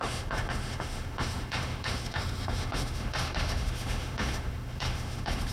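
Chalk writing on a blackboard: a string of faint, irregular taps and short scratches, two or three a second, as letters are chalked onto the board.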